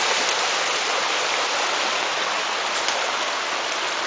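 A small, shallow brook flowing over stones and around logs in riffles: a steady, even splashing hiss of moving water.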